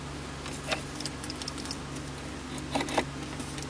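A few light clicks and taps from a pointed metal tool and fingers handling a small plastic bag of gold solder sheet, one about a second in and a couple near three seconds, over a steady low hum.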